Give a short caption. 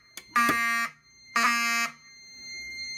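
A single click from a manual fire alarm pull station.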